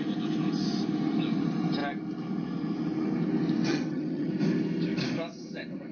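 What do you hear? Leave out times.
Airliner cockpit noise during a night takeoff.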